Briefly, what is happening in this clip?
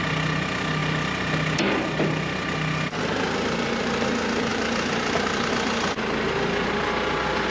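Tractor engine idling steadily, with a slow pulse in its low hum. Now and then come sharp metal clinks and knocks as a PTO shaft and three-point hitch pins are fitted.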